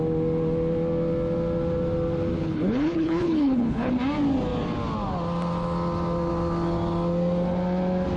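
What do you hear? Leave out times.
Motorcycle engines of a group ride running at speed, with a steady drone and wind rush. Bikes rev up and down several times.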